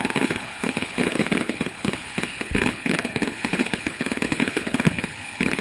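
Fireworks display: a dense, rapid barrage of aerial shell bursts and crackle, with the bangs packed many to the second. It stops right at the end.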